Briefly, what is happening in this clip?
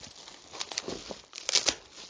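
Clear plastic wrapping on a parcel crinkling and tearing as it is slit and pulled open with a knife, in irregular rustles and scrapes.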